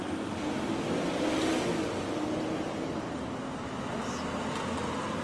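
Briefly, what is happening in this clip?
Cars on a street at low speed.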